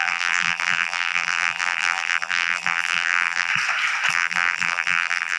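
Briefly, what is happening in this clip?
A large audience applauding, a dense, steady patter of many hands clapping, with a few brief calls from the crowd.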